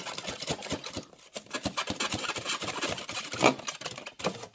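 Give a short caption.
Utility knife blade sawing through a polystyrene foam cooler lid.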